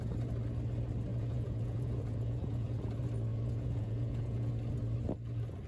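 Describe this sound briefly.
Small go-kart engine running hard on a dirt trail, its note held fairly steady.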